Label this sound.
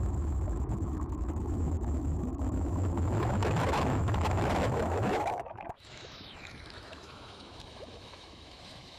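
pool water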